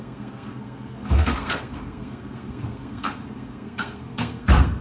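A wooden interior door being handled: a heavy thump about a second in, a few sharp latch clicks, then the door shut with a thud near the end. A steady low hum runs underneath.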